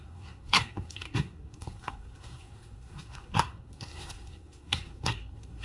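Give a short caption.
Slime being squished and kneaded by hand, giving a run of irregular sticky clicks and pops with denser crackling stretches.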